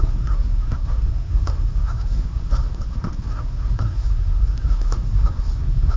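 Pen writing on a sheet of paper: a run of short, irregular scratchy strokes as words are written out, over a steady low hum.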